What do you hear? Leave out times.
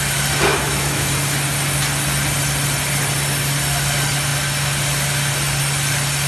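LBL Brenta sawmill log line running: a steady low machine hum, with metallic clanks and knocks as logs are handled on the chain conveyors and log turners.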